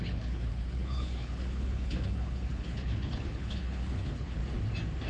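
Heavy diesel trucks running in slow traffic: a steady, loud, low engine rumble.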